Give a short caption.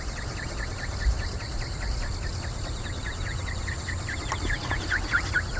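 The ornithopter's flapping drive buzzing in flight: a rapid pulsing whose pitch slowly sinks and rises again, over wind rumbling on the microphone and a faint steady high whine.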